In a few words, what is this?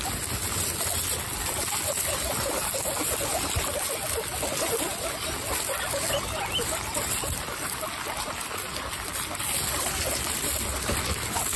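guinea pig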